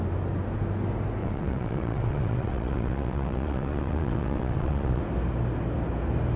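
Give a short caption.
Steady rumble of city traffic, a continuous noisy wash with no separate events, growing slightly louder.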